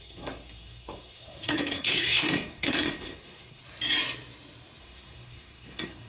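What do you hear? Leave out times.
Steel spatula scraping and clinking against a flat frying pan as it slides under and turns a fried pea patty.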